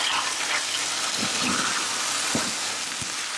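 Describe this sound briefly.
Mushrooms, onion and chicken sizzling in a frying pan just after crème fraîche is poured in. The sizzle eases a little mid-way.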